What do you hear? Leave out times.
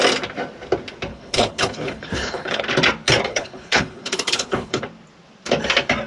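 Ratchet wrench with a 13 mm socket clicking in quick runs as the bolts of a spare wheel carrier bracket are tightened.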